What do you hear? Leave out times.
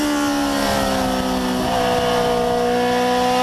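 Race car engine at racing speed, heard from inside the cockpit.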